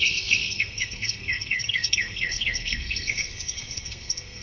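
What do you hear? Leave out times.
Forest birdsong: several birds chirping and trilling in quick repeated notes, overlapping all through, over a steady high-pitched background hiss.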